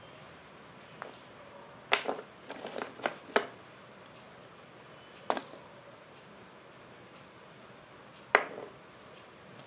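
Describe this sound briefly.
Crumbled mothball chunks being crushed and broken between fingers: irregular sharp crunches and crackles. Some come singly and some in quick clusters, with softer grainy crackling between them.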